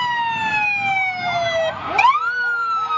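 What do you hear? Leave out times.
Fire truck siren sounding over and over.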